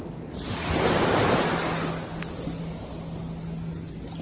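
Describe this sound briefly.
Small ocean waves breaking and washing up a sandy shore, three swells of surf.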